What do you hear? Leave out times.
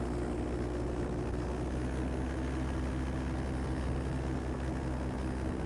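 A small propeller aircraft's engine and propeller droning steadily, heard from on board, with no change in pitch.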